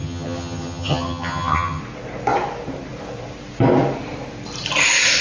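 Milk mixed with yogurt being poured from a plastic jug into small glass jars: dripping, with light clinks against the glass and a sharper knock about three and a half seconds in. A louder pour near the end spills over onto the table.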